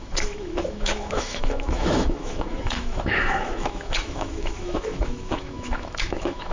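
Close-up chewing of a mouthful of food, with many short wet mouth clicks and smacks and a few soft hums.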